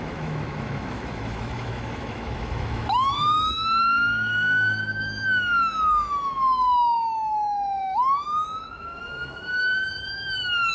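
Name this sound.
fire truck siren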